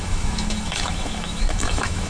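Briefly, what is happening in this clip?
Vehicle engine idling steadily.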